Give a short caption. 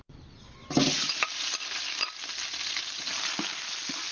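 Sliced red onions frying in hot oil in a metal pot, sizzling loudly while a metal spatula scrapes and stirs them.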